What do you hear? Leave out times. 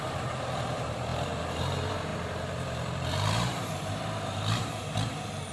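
Kubota M95 tractor's diesel engine running steadily as the tractor works through mud.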